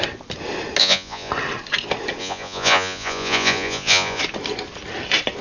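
Scattered light clicks and knocks of a tire installation tool being worked against a bicycle rim and a solid airless tire, with the sharpest knock about three and a half seconds in.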